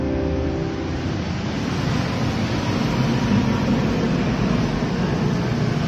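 Steady street noise from passing road traffic, an even rushing hiss with no distinct events.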